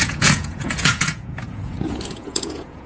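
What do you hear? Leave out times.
Plastic Connect Four discs and grid clicking and clattering as they are handled and dropped into the slots.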